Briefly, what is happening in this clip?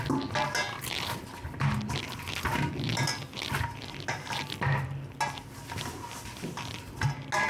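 Hands kneading oiled wheat-flour dough in a large stainless steel bowl, the bowl knocking and clattering with each push.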